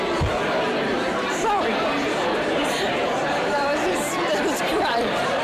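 Crowd chatter: many people talking at once in a large room, a steady babble of overlapping voices.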